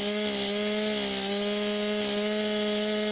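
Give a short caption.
Stihl two-stroke chainsaw running at high revs, cutting along a log, its pitch steady.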